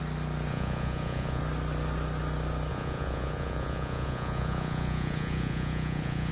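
Generac MegaForce 6500 portable generator's engine running steadily at constant speed while the generator is load-tested at about 3,000 watts.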